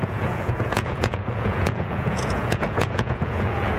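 Aerial firework shells going off: a dense, irregular run of sharp bangs and cracks over a continuous low rumble.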